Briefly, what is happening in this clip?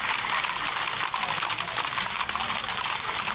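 Hooves of a number of horses clip-clopping as they pass, a dense, irregular clatter of knocks with no break.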